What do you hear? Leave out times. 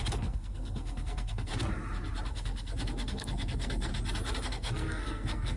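Cotton swab rubbing over a varnished wooden lid in many quick short strokes, making a faint dry scratching as the old varnish is cleaned off.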